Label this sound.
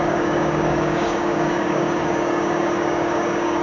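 mains hum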